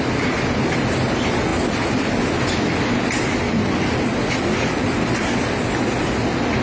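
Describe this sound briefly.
Milking-parlour machinery running steadily, with milking units attached to a row of cows, and a few faint clicks now and then.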